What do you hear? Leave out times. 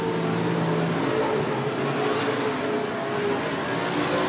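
A field of street stock race cars running hard on a dirt oval, their engines under load.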